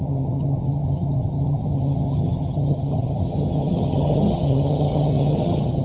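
Off-road 4x4 engine running under load during a tow-strap recovery, its revs rising and falling near the middle. About two-thirds of the way through, the sound cuts off suddenly to a much quieter engine sound.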